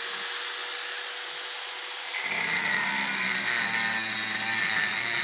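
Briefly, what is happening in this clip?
Electric angle grinder grinding a steel knife blank, with a continuous rasping whir.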